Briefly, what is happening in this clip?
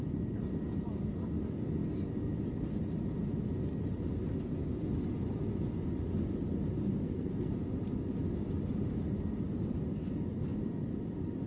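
Airliner's jet engines at takeoff power heard from inside the passenger cabin: a loud, steady deep noise with a faint steady whine, through the takeoff roll, liftoff and initial climb.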